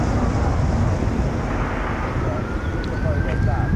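Outdoor background of low wind rumble on the microphone and distant traffic, with a faint tone slowly rising and falling twice and a voice coming in faintly near the end.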